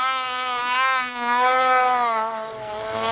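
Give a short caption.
Snowmobile engines running hard in three separate passes, the pitch wavering, rising and falling with each.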